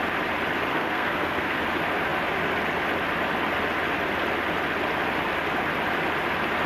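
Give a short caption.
River water spilling over a low concrete weir and rushing through shallow rapids: a steady, unbroken rush of flowing water.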